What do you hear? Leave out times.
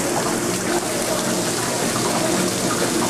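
Food sizzling in hot sauté pans over high gas burners, a steady hiss.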